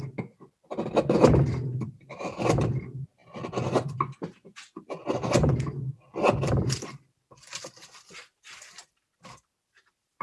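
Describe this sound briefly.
A two-inch carving gouge pushed by hand through the dry wood of a bowl blank.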